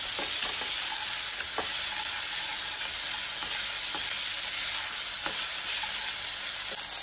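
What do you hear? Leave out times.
Diced vegetables (bell peppers, onion, broccoli, corn) sizzling in a hot pan as a spatula stirs and turns them, with a few light scrapes and taps of the spatula against the pan.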